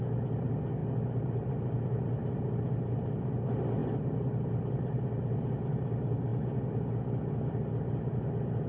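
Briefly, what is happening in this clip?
Freightliner Coronado semi truck's straight-piped diesel engine idling, a steady low drone heard from inside the cab.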